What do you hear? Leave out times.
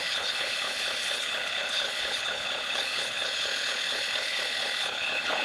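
Electric drive of a 1/14-scale RC construction model running, with a whine whose pitch rises and falls several times as it speeds up and slows down.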